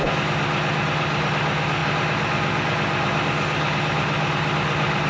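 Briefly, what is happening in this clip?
Mercedes-Benz truck's six-cylinder diesel idling steadily.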